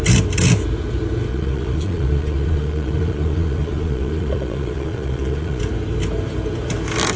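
Steady low rumble of a vehicle engine idling, with two faint brief scrapes about half a second and half a second in.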